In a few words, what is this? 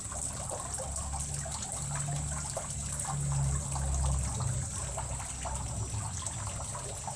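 pouring oil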